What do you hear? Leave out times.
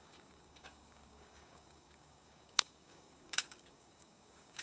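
Wood fire crackling in a titanium hobo stove: a handful of sharp, separate pops.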